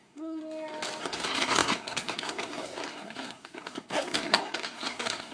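Rapid, irregular clicking and tapping as a toddler handles a computer mouse, with a few brief vocal sounds.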